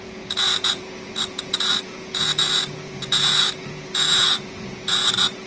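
Glass-cutter wheel scoring a glass bottle as the bottle is turned by hand on the rollers of a homemade bottle-cutting jig: a scratchy hiss in short bursts, about one a second. The wheel bites only in patches because the bottle is uneven.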